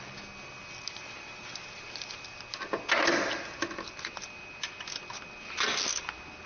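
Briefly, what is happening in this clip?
Ratchet wrench and socket tightening water pump bolts: scattered, irregular sharp metal clicks and clinks.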